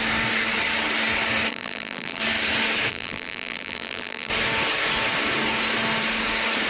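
Steady mechanical hum of a running hydraulic cardboard baler, a constant low tone over an even hiss.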